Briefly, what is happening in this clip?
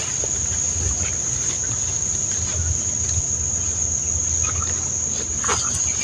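Steady high-pitched drone of insects, crickets or cicadas.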